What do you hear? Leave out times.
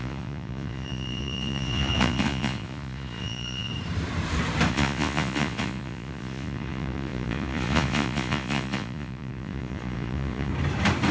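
Double-stack container train's well cars rolling past.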